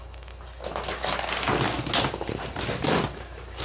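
Plastic snack bags rustling and being handled as they are put away, with a single sharp knock about three seconds in.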